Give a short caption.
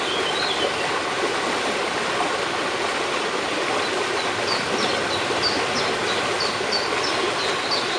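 A small brook running, an even, steady rush of water with no breaks. Faint short high chirps come through it a few times.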